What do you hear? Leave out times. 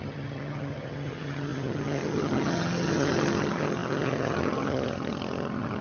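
Motor vehicle engines passing by.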